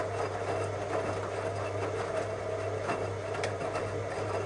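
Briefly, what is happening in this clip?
Hoover Logic front-loading washing machine tumbling the wash during a rinse: a steady motor hum as the drum turns, with laundry shifting and occasional clicks.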